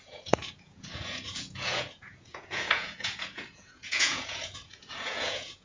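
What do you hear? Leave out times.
Wooden spoon scraping grated rapadura across a wooden board and into a pot, in irregular rasping strokes.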